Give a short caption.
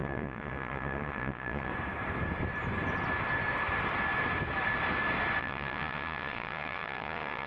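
Four-engined Boeing 747 jet at takeoff power, climbing out: a high engine whine over a steady roar.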